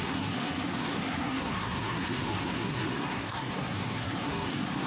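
Steady hum and hiss of running restaurant kitchen equipment, with a couple of faint clicks about half a second in and again past the middle.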